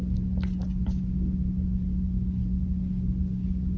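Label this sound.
clay smoothing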